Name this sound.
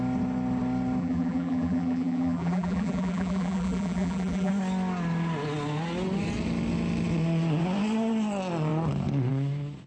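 rally car engine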